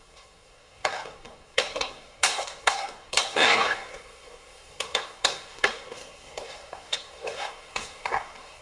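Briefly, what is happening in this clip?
Stainless steel slotted spoon stirring and scraping a frying onion-tomato masala in an aluminium pressure cooker, the oil sizzling.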